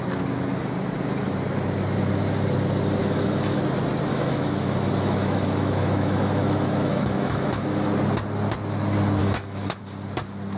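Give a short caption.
Claw hammer driving roofing nails through the edge of a Kwik Plug roof patch (galvanized steel over OSB): sharp strikes in quick runs with pauses between, as each nail is set and driven home. A steady low mechanical hum runs underneath.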